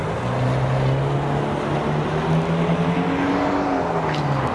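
A motor vehicle's engine running with a steady hum, its pitch holding level and then dropping away about four seconds in, as of a vehicle passing by.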